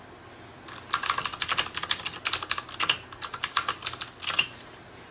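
Typing on a computer keyboard: a rapid run of light key clicks that starts about a second in and lasts about three and a half seconds.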